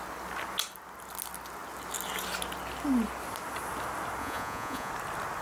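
A person biting into a piece of sun-dried, air-fried salmon belly and chewing it, with one loud sharp crunch about half a second in and a few smaller crunches after.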